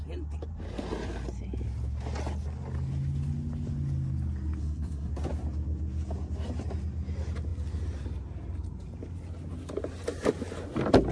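A vehicle engine runs steadily nearby, its low hum swelling and rising in pitch about three and a half seconds in, then settling. A few sharp knocks come near the end.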